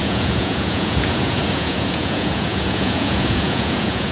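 Heavy rain falling steadily, an even hiss with no single drops or thunder standing out.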